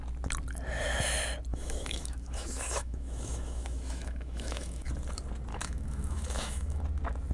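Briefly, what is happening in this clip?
Close-miked mouth sounds of a person eating rice, curry and fish by hand: wet chewing and smacking with many small clicks and crunches.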